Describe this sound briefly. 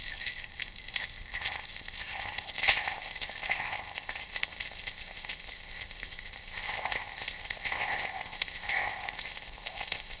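Underwater ambience recorded by an action camera in its waterproof case: a steady high hiss with many scattered sharp clicks and a softer, wavering watery murmur beneath.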